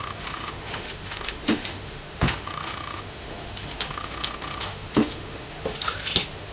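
Wet hand pressing and patting sticky yeast dough into a silicone baking mold, making faint irregular squelches and soft pats, with a few sharper taps.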